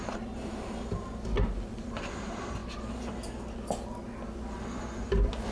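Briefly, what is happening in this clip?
Chunks of cooked chicken breast dropped by hand into a countertop blender jar, with about five separate sharp knocks and clunks of the bowl and chicken against the jar.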